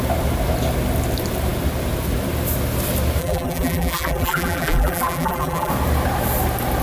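Steady low rumble, with two or three sharp clicks about four to five seconds in.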